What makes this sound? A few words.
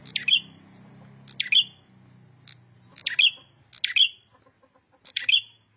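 songbird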